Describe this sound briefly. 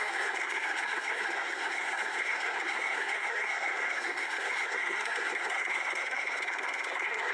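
A small motor running steadily with an engine-like drone.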